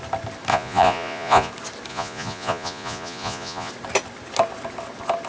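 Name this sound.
screwdriver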